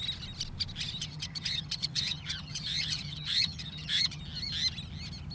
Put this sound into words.
Soundscapes > Nature
A Migratory Bird nesting site on the beach at Perdido Pass on the Alabama Gulf Coast. Nearby boat traffic, car traffic, waves and wind.